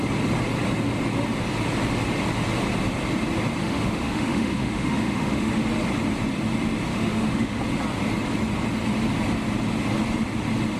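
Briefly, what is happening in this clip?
Steady cabin noise inside a Boeing 777-300 rolling out on the runway after landing: the wing-mounted engines running low, with wheel and airframe rumble and a low hum.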